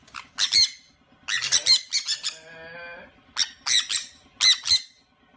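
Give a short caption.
Sun conures squawking: short, loud, shrill shrieks in quick clusters.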